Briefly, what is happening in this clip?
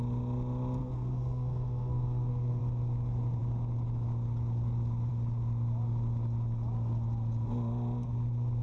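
Naturally aspirated Mazda Miata 1.6-litre four-cylinder engine in an Exomotive Exocet, running under load at steady, high revs.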